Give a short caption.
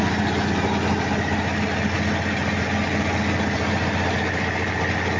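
Perkins 2806-series diesel generator engine running steadily with a loud low hum.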